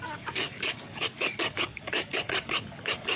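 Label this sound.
coconut grater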